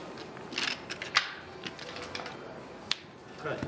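Casino chips clicking on a blackjack table as a bet is placed for a split hand: a handful of short, sharp clicks over low room noise.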